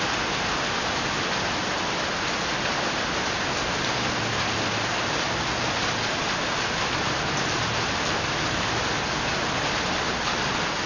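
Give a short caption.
Steady rain falling: a continuous even hiss with scattered faint drop ticks.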